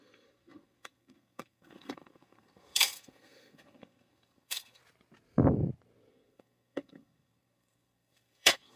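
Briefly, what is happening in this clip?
Irregular clicks, clinks and knocks of small metal parts and tools being handled while a butane camping stove is taken apart for scrap.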